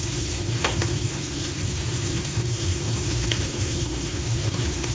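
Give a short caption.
Chopped onion and garlic sizzling in a nonstick wok while being stirred with a wooden spatula.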